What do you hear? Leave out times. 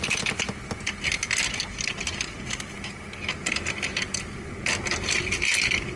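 Black plastic pieces of a Crazy Octahedron Plus twisty puzzle clicking and rattling against one another in irregular bursts as they are handled and fitted together during assembly.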